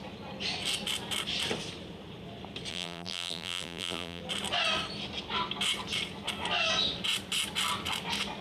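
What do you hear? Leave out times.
Kitten mewing.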